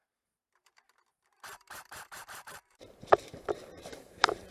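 Dead silence for about the first second and a half. Then airsoft guns firing: a quick faint string of about five shots a second, then single sharp snapping shots.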